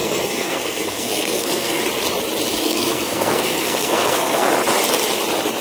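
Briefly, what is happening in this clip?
Inline skate wheels rolling on rough asphalt: a steady rushing hiss.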